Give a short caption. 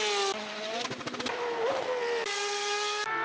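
A run of rally car engines, among them historic Ford Escort and Porsche 911 rally cars, revving hard and dropping back again and again through gear changes and corners. The sound cuts abruptly from one car to the next several times.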